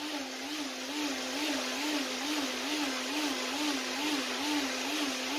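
Willsense personal blender's motor running, blending a jug of thick green smoothie filled to the brim. It is a steady whirring hum whose pitch wobbles up and down about three times a second. This is a last run to break down the remaining bits.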